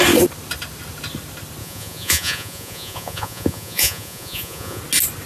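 Side cutters snipping plastic parts off a model-kit sprue: three sharp clicks a second or so apart, after a brief rustle of handling at the start.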